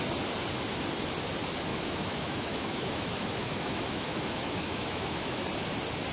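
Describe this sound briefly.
Floodwater rushing over a concrete weir in a steady, loud, hissing torrent.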